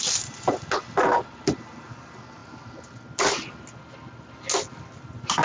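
A cardboard Panini Prime trading-card box being unwrapped and opened by hand. A crinkly rustle of its plastic wrap comes first, then a string of short cardboard scrapes and knocks, the loudest near the end.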